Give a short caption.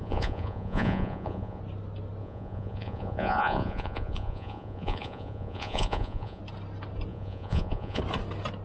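Irregular knocks, clicks and rattles of things being handled and moved about inside a car, over a steady low hum.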